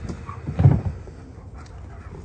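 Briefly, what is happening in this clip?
Dogs growling and snarling as they scuffle.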